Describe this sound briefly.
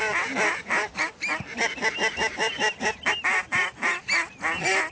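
Geese honking and ducks quacking in a dense, fast stream of overlapping calls, with many short sharp clucking notes.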